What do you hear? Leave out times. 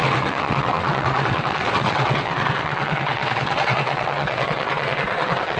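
SECR O1 steam locomotive and its train running past and away on the track, the beat of its exhaust and the rumble of the train fading steadily into the distance.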